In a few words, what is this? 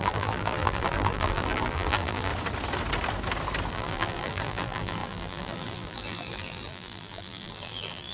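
horse hooves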